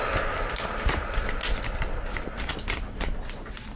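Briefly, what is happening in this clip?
Tarot deck being shuffled by hand: a run of quick card-on-card clicks and soft sliding rasps.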